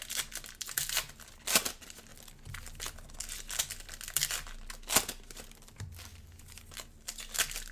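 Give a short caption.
Cellophane wrapping of Prizm basketball cello packs crinkling and tearing as the packs are ripped open, in short irregular bursts of crackle.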